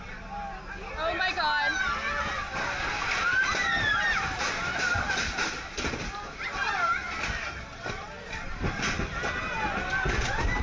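Passengers on a small boat crying out and shouting in alarm as it heels over in rough water, over the rush and slosh of waves. Several heavy thumps come near the end.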